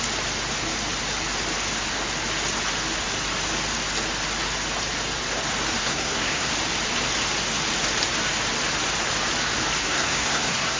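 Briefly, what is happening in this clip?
Steady rain falling, an even hiss.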